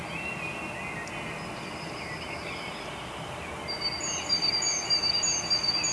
An (inevitably) urban Dawn Chorus, recorded in confinement. While the lockdown had silenced most of the traffic and city rumble, changing to Summer Daylight Saving Time pushed ahead the start of the working day for the few industries that kept going, so it coincided with the high point of the daily dawn chorus.
Castilla y León, España, 7 April 2020